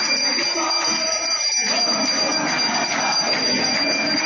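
Temple bells ringing continuously, several high tones held steady, over a mix of many voices.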